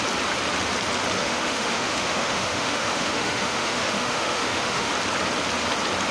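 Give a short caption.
Steady rain, an even hiss that holds at one level without let-up.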